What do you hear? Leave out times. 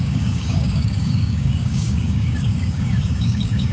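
Outdoor ambience: a steady low rumble of wind on the microphone under a constant high-pitched drone, with scattered short bird chirps and two rapid trills.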